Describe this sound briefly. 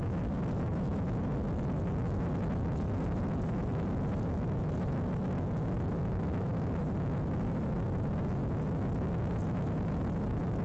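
Loud, steady roar of an Airbus A320's jet engines and airflow at climb power, heard inside the passenger cabin beside the wing.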